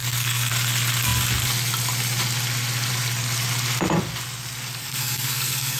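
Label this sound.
frying pan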